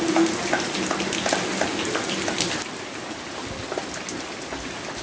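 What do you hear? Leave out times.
Steady rain falling, with many individual drop hits on roofs and ground.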